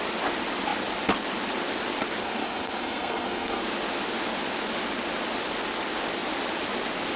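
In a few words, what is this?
hiss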